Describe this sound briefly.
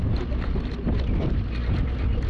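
Wind rumbling on the microphone aboard a boat at sea, over a steady low rumble, with no distinct event standing out.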